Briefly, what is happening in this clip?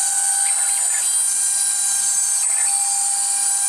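WorkBee 1015 CNC router's 2.2 kW water-cooled spindle cutting plywood with a 1/8-inch downcut bit: a steady high whine with a constant lower tone.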